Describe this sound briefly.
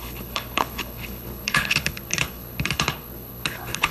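Thin clear plastic film wrapper being peeled and torn off a plastic mochi ice cream tray, crinkling in irregular bursts.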